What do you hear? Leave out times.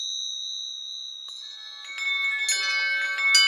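Wind chimes: one high strike rings out and fades.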